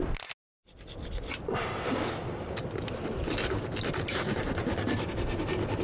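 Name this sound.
knife cutting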